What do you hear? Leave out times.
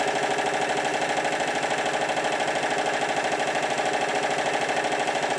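Stuart triple expansion model steam engine running steadily on live steam, with a rapid, even beat from its cylinders and moving parts.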